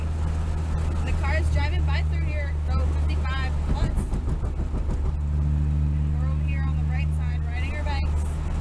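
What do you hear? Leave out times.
Car engine and road noise droning steadily inside the cabin while driving.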